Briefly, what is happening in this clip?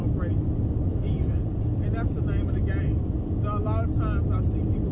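Steady low road and engine rumble heard from inside a car cruising at highway speed, with a voice talking faintly over it.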